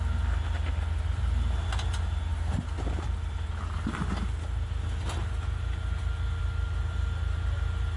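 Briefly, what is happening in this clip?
Lifted Ford Bronco's V8 running steadily at low revs as it crawls over a rock and concrete-pipe obstacle.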